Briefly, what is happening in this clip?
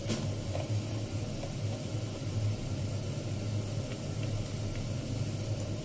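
Spices frying in hot oil in a pressure cooker for a tadka: a steady low sizzle.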